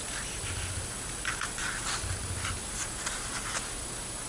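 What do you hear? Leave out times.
Glossy pages of a thick catalog being flipped and handled: short papery rustles and brushes, scattered unevenly, with soft low bumps now and then.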